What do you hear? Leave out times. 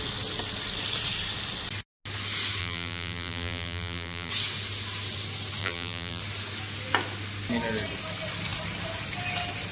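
Masala-coated fish sizzling steadily as it shallow-fries in oil on a flat tawa pan.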